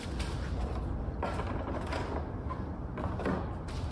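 Handling noises from a plastic paint tray and foam roller being picked up and set out on a worktable: a few separate light clicks and knocks over a low steady hum.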